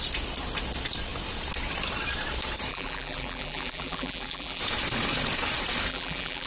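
Singaras deep-frying in hot oil in a kadai: a faint steady sizzle with scattered sharp pops and crackles.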